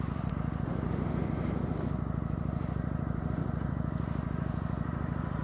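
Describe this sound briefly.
Motorcycle engine idling steadily at a stop.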